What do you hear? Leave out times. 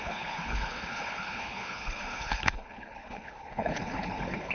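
Scuba breathing through a regulator underwater.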